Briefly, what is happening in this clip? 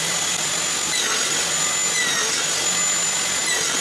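Table saw running with a steady high whine, its pitch dipping briefly again and again as the single blade cuts the slots for a finger joint in a wooden board.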